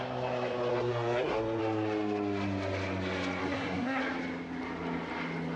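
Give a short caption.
North American OV-10B Bronco's twin Garrett T76 turboprops passing by in a low flypast.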